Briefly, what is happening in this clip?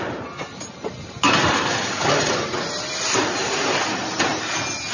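Heavy steel sheets being shifted onto a steel I-beam frame: repeated metallic clanks and knocks with scraping of plate on steel.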